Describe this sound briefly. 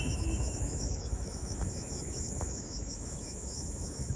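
Steady, high-pitched chorus of insects chirring in a fast, even pulse.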